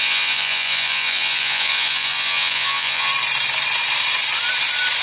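Bench milling machine running and drilling into a pistol slide's steel front sight with a small end mill. The cut gives a steady hiss over the motor hum, with brief high squeaks of the cutter now and then.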